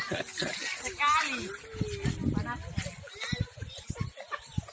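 Scattered voices of people bathing, with a short laugh about a second in and a few high calls.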